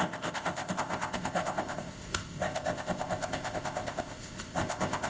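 A coin scraping the coating off a paper scratch card in rapid back-and-forth strokes, in a few runs broken by short pauses, with one light click about halfway through.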